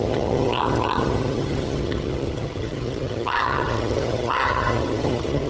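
A crow cawing some way off: two faint short caws about a second in, then two louder caws about a second apart past the middle.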